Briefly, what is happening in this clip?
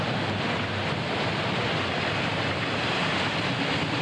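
Freight train of autorack cars rolling past: a steady rumble and clatter of steel wheels on rail.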